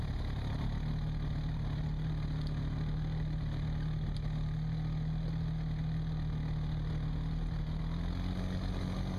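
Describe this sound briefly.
Engine of a quad ATV fitted with rubber track units, running steadily as it pulls through a shallow creek and up the bank.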